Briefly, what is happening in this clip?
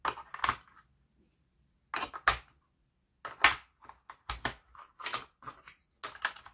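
AAA batteries being pressed into the plastic battery compartment of a Xiaomi Mi Smart Scale 2: a run of sharp plastic clicks and clatters at uneven intervals, some of them loud.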